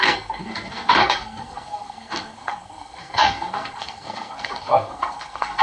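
Clear plastic tube of Christmas baubles being handled: a few sharp plastic clicks and knocks as the ornaments shift and are drawn out, three strong ones and a softer one near the end.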